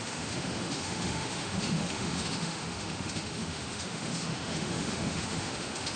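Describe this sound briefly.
Rain falling steadily during a thunderstorm.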